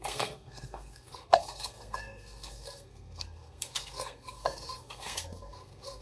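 Stainless-steel camping cookware (pot, plates, cups) being handled and set down: scattered metal clinks and knocks, one ringing briefly about one and a half seconds in.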